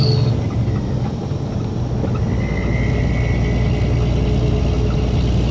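Truck engine running steadily at cruising speed, with tyre and wind noise, heard from inside the cab.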